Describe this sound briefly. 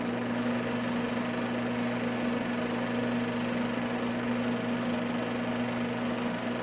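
Film projector running: a steady mechanical whir and clatter with a low hum that does not change.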